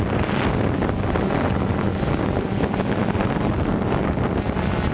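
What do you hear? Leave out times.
DJI Phantom 2 quadcopter's four motors and propellers buzzing steadily in flight, heard up close from the camera slung under the drone.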